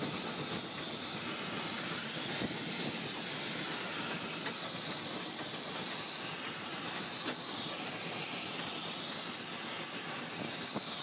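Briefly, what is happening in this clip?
Steam locomotive hissing steadily, heard from inside its cab: a loud, even hiss of escaping steam over a constant mechanical rumble.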